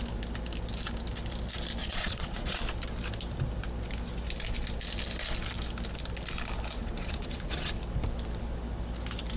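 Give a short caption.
Foil trading-card packs of Panini Mosaic football being torn open and crinkled by hand, with several sharp rips among irregular crackling, and cards being handled.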